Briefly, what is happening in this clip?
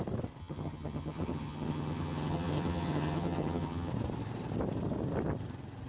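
Motorcycle engine running under way on a dirt road.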